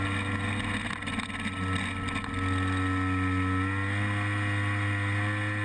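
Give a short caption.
Electric motor of a radio-controlled model plane whining at full power, its pitch rising in steps.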